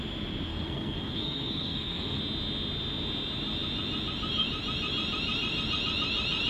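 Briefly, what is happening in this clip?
Class 360 Siemens Desiro electric multiple unit pulling away.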